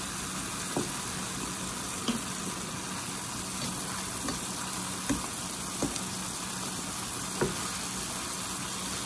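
Ground beef and onions sizzling in a pan in their own juices, without oil, as a steady hiss. A wooden spoon stirring them knocks against the pan about five times.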